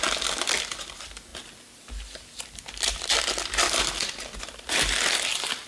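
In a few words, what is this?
card pack wrapper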